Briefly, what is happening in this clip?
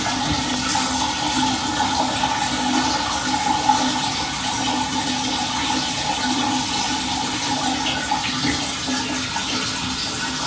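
Toilet flush: water swirling in a whirlpool down a freely draining pipe, a steady rush with a faint hum in it.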